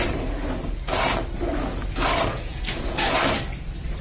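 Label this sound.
hand milking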